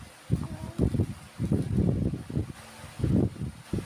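Irregular bumps and rustling close to the microphone as a paper copybook is picked up and handled, in several uneven bursts.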